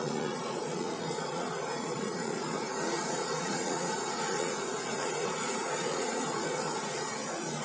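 Handheld gas torch flame burning with a steady rushing hiss. It is heating a copper pipe joint on a brass shower valve while the joint is being soldered.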